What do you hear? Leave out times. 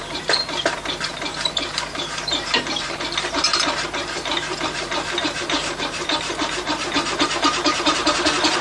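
Hopper-cooled single-cylinder stationary engine starting and running up.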